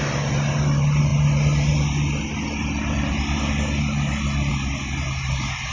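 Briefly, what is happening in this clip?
Diesel engines of a truck and a bus working through a tight bend, with engine noise throughout.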